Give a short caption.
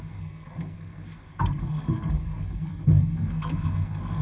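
Choppy water slapping and surging against a small boat's hull, in an uneven low rumble, with a few sharp knocks.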